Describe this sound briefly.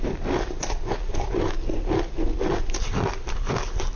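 Close-up crunching and chewing of mouthfuls of green-coloured crushed ice.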